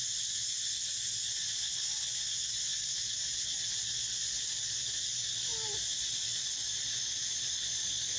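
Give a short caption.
Steady high-pitched insect chorus that holds level without a break.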